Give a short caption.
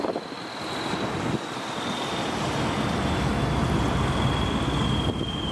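Matador ME210LC-1 crawler excavator's diesel engine running under load as it digs and swings.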